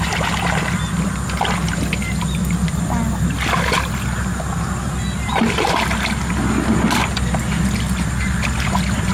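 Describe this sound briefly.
Shallow muddy water splashing and sloshing while a hoe digs into a wet mud bank and someone wades, with a few short sharper splashes or knocks.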